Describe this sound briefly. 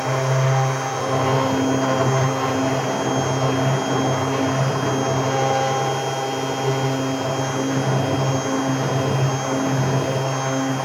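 Electric stick blender running steadily, its motor whining as the blade churns through liquid coffee soap batter in a plastic bowl.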